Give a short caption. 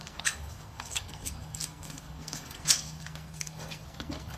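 Close-up eating sounds: chewing roast poultry with crisp skin, with irregular wet mouth clicks and crunches and a few sharper ticks of chopsticks.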